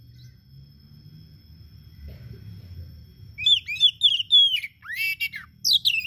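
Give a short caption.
Oriental magpie-robin (kacer) singing.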